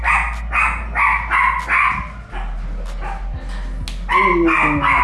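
A dog barking repeatedly, two or three barks a second, in two runs with a pause of about two seconds between them.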